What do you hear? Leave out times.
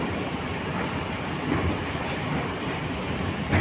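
Inside an 81-722.1 metro car running between stations: a steady rumble of the wheels and running gear, with short, louder clacks from the wheels on the track now and then.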